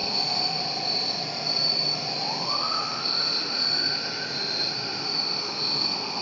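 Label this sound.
crickets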